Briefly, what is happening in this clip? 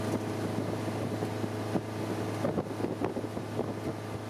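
Stingray 185LS sterndrive runabout's engine running steadily at towing speed. Water from the wake rushes beneath it, and wind hits the microphone.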